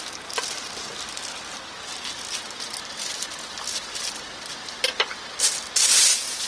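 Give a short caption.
Food sizzling in a hot pan, over a steady hiss with a few sharp clicks.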